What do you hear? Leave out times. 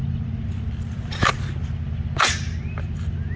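Two sharp metallic clicks.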